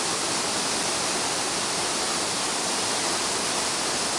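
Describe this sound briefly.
Forest waterfalls and cascading streams running full after heavy rain: a loud, steady rush of falling and tumbling white water.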